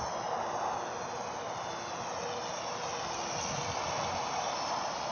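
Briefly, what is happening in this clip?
DM009 quadcopter's propellers and motors buzzing steadily as it flies low and close, the whine sweeping down and back up in pitch as it moves.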